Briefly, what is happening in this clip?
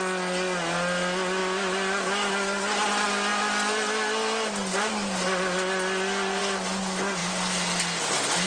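VW Golf 3 rally car's engine heard from inside the cabin, running hard at high revs and holding a steady note, with several brief dips in pitch before it climbs back.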